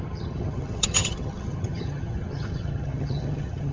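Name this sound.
metal clink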